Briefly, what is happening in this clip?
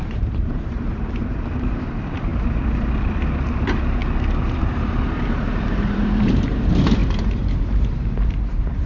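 An engine passing by.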